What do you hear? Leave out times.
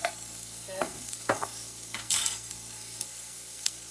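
Diced onions and minced garlic sizzling in oil in a nonstick frying pan, with a few sharp clicks and knocks of a utensil against the pan, over a steady low hum.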